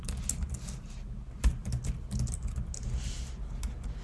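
Typing on a computer keyboard: a run of irregular key clicks, one louder about one and a half seconds in.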